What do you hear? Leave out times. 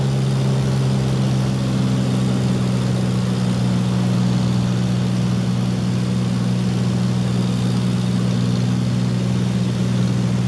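Small bush plane's engine and propeller droning steadily in flight, heard from inside the cabin.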